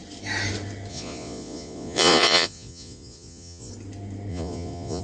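A bowl clattering briefly against a stone countertop, just over two seconds in, over a low steady hum.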